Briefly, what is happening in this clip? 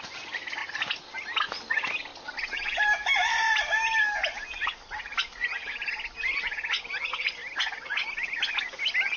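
Farmyard poultry chirping and clucking while a rooster crows.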